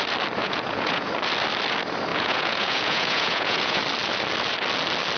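Loud, steady wind noise blowing across the microphone of a moving motorbike.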